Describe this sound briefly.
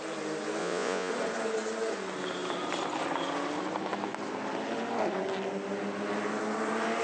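Turbocharged TC2000 touring car engines running hard, the revs climbing and falling back at each gear change, several times in a row.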